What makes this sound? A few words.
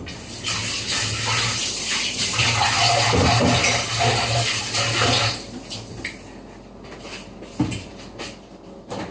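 water tap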